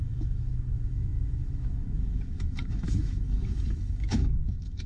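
2015 Toyota Sienna's manual third-row seat being handled, with a steady low rumble in the cabin and a single loud clunk from the seat latch mechanism about four seconds in.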